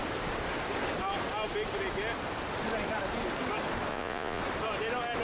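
Ocean surf washing over shoreline rocks, a steady rush of water, with short bits of indistinct voices about one and a half seconds in and again near the end.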